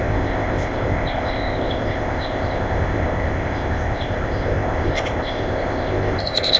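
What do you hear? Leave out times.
Songbirds calling around a backyard bird feeder.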